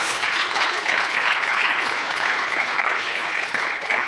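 Congregation applauding, the clapping fading away near the end.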